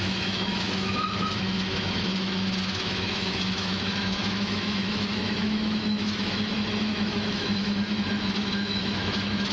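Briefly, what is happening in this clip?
Freight train running steadily on the track, heard from aboard a moving car: a continuous rumble of wheels on rail under a steady low drone.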